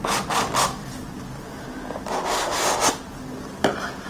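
A small cardboard box being opened, its inner tray sliding out of the sleeve: a few short scrapes in the first second, a longer rub around the middle, and a light click near the end.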